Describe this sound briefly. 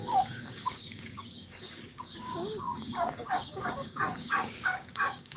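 Domestic poultry calling.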